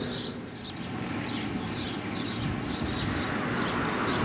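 A small bird chirping over and over, short high chirps about twice a second, over a background of outdoor noise that swells slightly toward the end.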